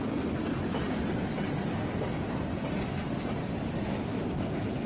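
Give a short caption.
Freight train rolling past, its cars' wheels clacking over the rail joints.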